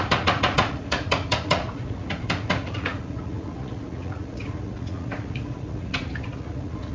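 Spoon knocking against the side of a stainless steel pot as sauce is stirred quickly, about six clicks a second. The clicks thin out about one and a half seconds in and stop about two and a half seconds in, leaving a few faint ticks over a low hum.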